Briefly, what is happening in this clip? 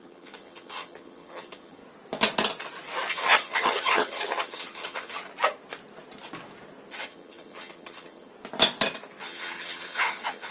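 Latex modelling balloons rubbing and squeaking under the fingers as they are twisted and tied by hand, in irregular spells with sharp snaps and clicks.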